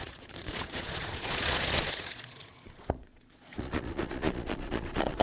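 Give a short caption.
Kitchen handling sounds: rustling, knocks and clicks as ingredients are handled and cream is poured into a glass bowl.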